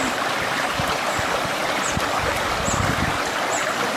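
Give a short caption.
Shallow rocky stream running: a steady rush and trickle of water.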